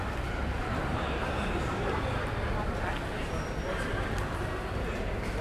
Neustadt-Nord, Cologne, Germany - Belgisches Viertel night walk
night walk around the block, Belgian Quarter / Belgisches Viertel: restaurants closing, people in the street and gathering at Brüsseler Platz, a strange hum, sound of the freight trains passing nearby can be heard everywhere in this part of the city.
(Sony PCM D50, DPA4060)